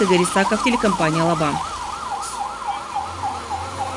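Fire engine siren sounding a fast up-and-down warble, about four swings a second.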